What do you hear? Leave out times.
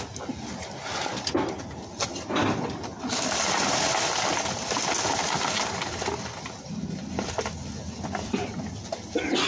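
Dry oak leaves rustling as a large plastic nursery pot full of them is handled and tipped into cardboard boxes, with scattered knocks and clicks of plastic and cardboard.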